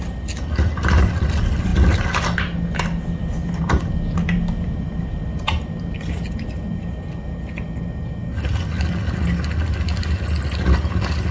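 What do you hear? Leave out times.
Small electric motor of a battery-powered spinning butterfly cat toy running with a faint low hum, with irregular light clicks and ticks as its wand turns and the butterfly brushes the cat's neck.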